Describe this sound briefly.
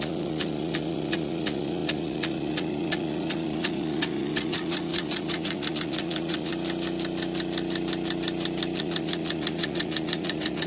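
A 7.5 hp water pump running steadily with a constant hum, pushing water to a rain gun impact sprinkler, with the hiss of the spraying jet and a fast, regular ticking over it.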